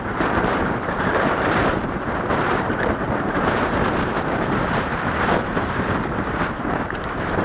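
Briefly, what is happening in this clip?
Wind rushing over the microphone of a camera riding on a moving mountain bike, steady throughout, with tyres crunching and small knocks and rattles as the bike rolls over a stony dirt trail.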